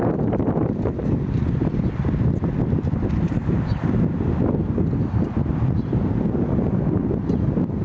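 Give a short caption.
Wind buffeting the microphone: a steady, low rumbling noise.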